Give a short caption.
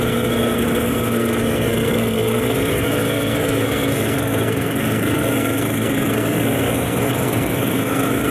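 Kawasaki Ninja RR 150 two-stroke motorcycle engine under way, its revs climbing and dropping several times as it runs through the gears.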